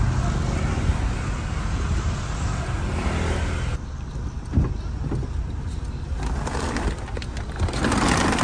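Low steady rumble inside a car. Then a sharp knock about four seconds in, and crinkly plastic rustling with small knocks near the end as a plastic-wrapped sack of dog food is set on the back seat through the open rear door.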